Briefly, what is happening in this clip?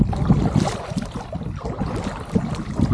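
Kayak paddle strokes dipping and splashing in the water, with wind buffeting the microphone.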